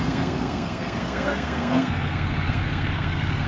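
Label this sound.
vehicle engine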